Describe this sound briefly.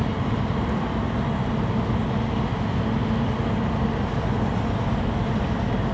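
Harbour tug's diesel engine running steadily under load while towing a barge: an even, low drone that holds the same pitch throughout.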